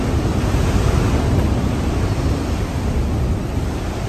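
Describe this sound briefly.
Hurricane-force wind and wind-driven rain battering glass-paned doors and windows, heard from inside the building as a dense low rushing that swells and eases in gusts.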